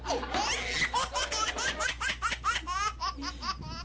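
Hearty laughter in a rapid run of short 'ha-ha' bursts, about five a second, over a faint steady low hum.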